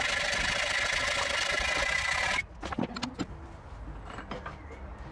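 Hacksaw cutting through M12 steel threaded rod clamped in a vise: a steady metallic rasping that stops suddenly about two and a half seconds in. A few light clicks follow.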